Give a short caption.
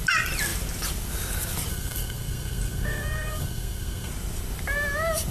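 Gray tabby cat meowing several times while being held up and squirming.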